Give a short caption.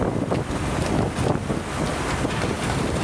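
Loud, steady rush of a river in brown flood, with wind buffeting the microphone.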